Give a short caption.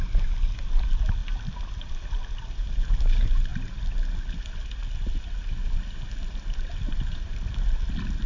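Muffled underwater sound picked up by a submerged camera: a steady low rumble of moving water.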